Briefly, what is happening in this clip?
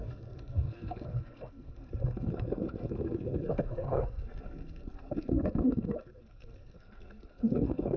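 Muffled underwater water noise as heard by a camera held below the surface: low rushing and gurgling.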